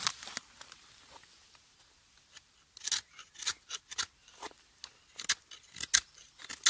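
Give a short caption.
Gerber folding knife whittling a wooden stick.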